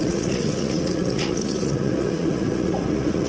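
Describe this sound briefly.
Fish and cauliflower curry simmering in a pan, its gravy bubbling steadily, with a few faint clicks.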